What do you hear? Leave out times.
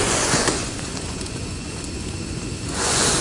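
Small gas burner hissing steadily, with two louder swells of rushing noise.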